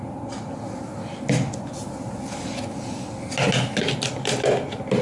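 Clear plastic measuring jugs knocking and clacking against each other and the table as they are handled: one knock about one and a half seconds in, then a quick run of knocks and clicks near the end.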